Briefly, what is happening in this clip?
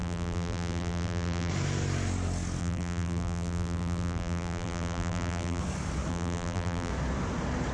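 Road traffic: motorbikes and cars passing on a wet road, a steady rumble with tyre hiss.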